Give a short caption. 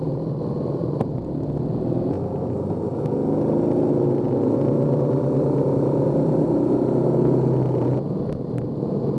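BMW adventure motorcycle's engine running under way, with wind and road noise from a camera mounted low by the front wheel.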